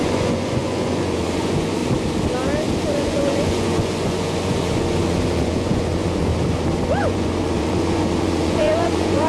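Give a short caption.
Ski boat's inboard engine running steadily at towing speed, heard from aboard, with the rush of the wake and wind on the microphone.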